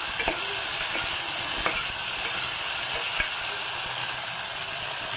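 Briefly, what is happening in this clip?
Sliced onions, coriander and mint sizzling steadily as they fry in oil in an aluminium pressure cooker, with a steel spoon stirring them and clicking against the pot now and then.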